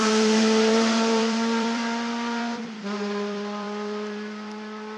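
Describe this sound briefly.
Rally cars driven hard on a stage.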